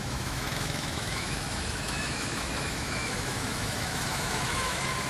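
Motorcycles passing close by on a city road: a steady low rumble of engines and traffic, with a faint thin whine gliding up and down partway through.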